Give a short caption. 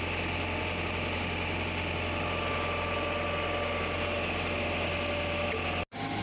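Hitachi EX120 hydraulic excavator's diesel engine running steadily, heard up close from the machine.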